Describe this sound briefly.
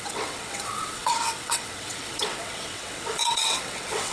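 Steel spoon and steel cup clinking against each other and the kadai while cooking oil is spooned into the hot pan: a few sharp metallic clinks with a short ring, in small clusters.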